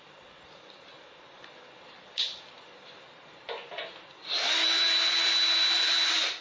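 A small handheld power drill-driver runs for about two seconds with a steady whine and stops abruptly, backing screws out of the amplifier's casing during disassembly. A sharp click and a couple of light knocks of handling come before it.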